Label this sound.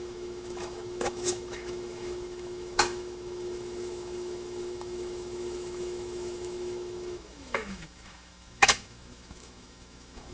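potter's wheel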